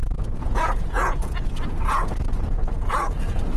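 Jack Russell terrier barking at the sweeping windshield wipers, five barks at uneven spacing, over the steady low rumble of the vehicle driving, heard inside the cabin.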